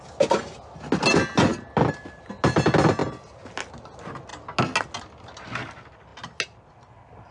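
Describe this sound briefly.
Clatter of hard objects being handled.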